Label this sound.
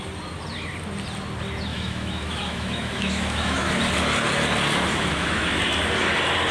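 motor vehicle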